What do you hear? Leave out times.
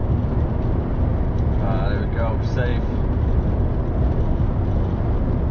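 Steady low rumble of an HGV lorry cruising on a motorway, heard from inside the cab: engine, tyre and wind noise together.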